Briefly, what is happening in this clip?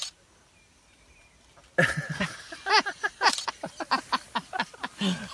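A camera shutter clicks in a quick burst.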